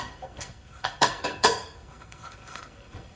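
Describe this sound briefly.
Cats eating a mix of wet and dry food from food bowls: scattered crunching and clicking.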